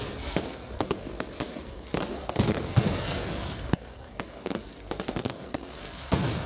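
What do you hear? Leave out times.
Many aerial fireworks going off at once: a dense, continuous run of bangs and crackles, with a steady high hiss throughout.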